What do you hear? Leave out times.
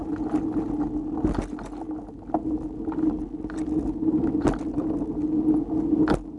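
Mountain bike rolling fast along a dirt trail: a steady tyre hum with frequent clicks, rattles and knocks as it goes over bumps, a few of them sharper.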